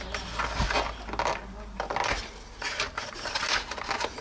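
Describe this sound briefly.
Plastic wiring connectors for the motorcycle's indicators and plate light being pulled apart and the loose wires handled: irregular small clicks and rattles.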